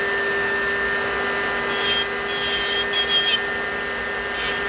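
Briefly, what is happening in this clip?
Saeshin electric nail drill running with a steady whine while its bit grinds gel polish off a fingernail.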